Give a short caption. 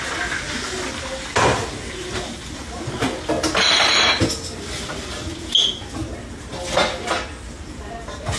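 Plates and cutlery clinking and knocking as food is served up from the air fryer.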